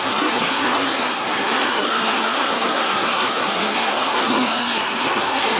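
Steady, even background hiss with no distinct clicks or knocks.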